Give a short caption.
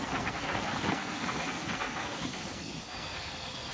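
Steady road and wind rush from a moving vehicle, with wind buffeting the microphone.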